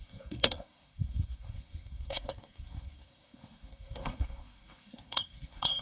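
Small glass tea glasses clinking against each other and a metal tray as they are handled, a few separate sharp clinks, the last ones near the end ringing briefly, over a low rumble.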